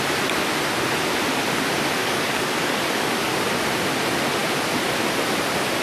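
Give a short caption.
Steady, even hiss of outdoor background noise, with a few faint, short clicks and ticks scattered through.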